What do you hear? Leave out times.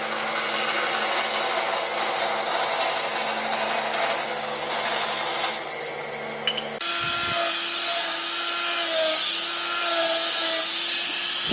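Band saw running and cutting a curve through a wooden board: a steady motor hum with the hiss of the blade in the wood.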